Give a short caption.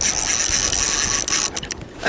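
Water splashing against and around a kayak while a fish is played on a rod.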